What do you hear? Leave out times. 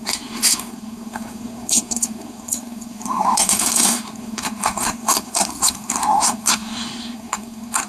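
Precision screwdriver turning tiny Phillips screws in the casing of a NiZHi TT-028 pocket FM radio: quiet, irregular clicks and ticks in runs with short pauses between, over a faint steady hum.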